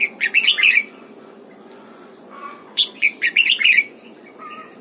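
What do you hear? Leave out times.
Red-whiskered bulbul singing.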